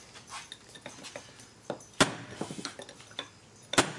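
Metal tapping and clinking: a steel punch being knocked against an old piston's snug wrist pin to drive it out, with two sharp clinks, one about one and a half seconds in and one near the end, among lighter taps and rattles of metal on metal.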